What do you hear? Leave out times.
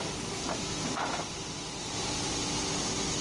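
Paper tube polishing machine running: a steady, loud hum of motors, sanding heads and dust-extraction blowers, with a few steady tones.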